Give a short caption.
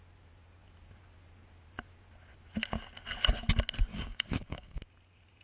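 Bicycle rattling and clattering as it rolls over bumpy dirt and gravel.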